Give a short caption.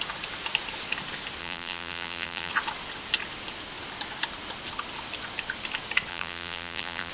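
A badger eating, with irregular sharp crunching clicks as it chews food from a small tub, some coming in quick clusters, over a steady hiss.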